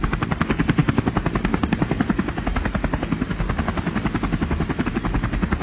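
Helicopter rotor chopping in a rapid, even beat, about seven or eight blades a second, over a steady low engine rumble.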